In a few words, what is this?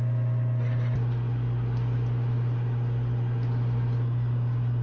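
lathe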